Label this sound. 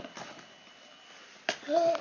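child voice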